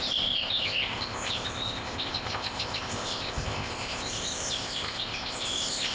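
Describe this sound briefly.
Several songbirds chirping and trilling at once, faint, over a low steady background hum.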